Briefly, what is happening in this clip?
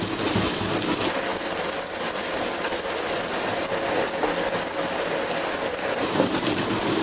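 Shredded cabbage and onions sizzling in hot oil in a non-stick frying pan as they are stirred with a spatula: a soft, even hiss.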